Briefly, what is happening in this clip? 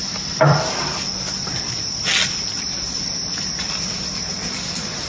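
Crickets chirring steadily, with a few sharp knocks from an elephant calf mouthing and bumping a metal stable gate.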